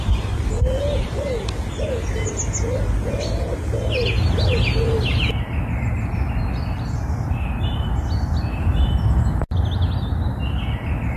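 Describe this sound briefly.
Birdsong: small birds chirping high and a pigeon cooing a run of low notes, over a steady low rumble.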